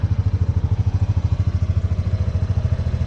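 Single-cylinder four-stroke engine of a 2002 Kawasaki Prairie 300 4x4 ATV idling, a steady, even, fast low pulsing.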